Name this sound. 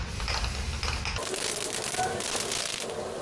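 spray can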